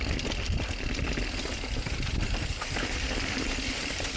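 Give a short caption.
Mountain bike riding down a dirt trail.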